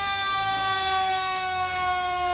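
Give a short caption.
Fire truck sirens.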